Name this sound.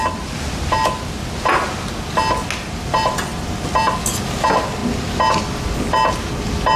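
heart monitor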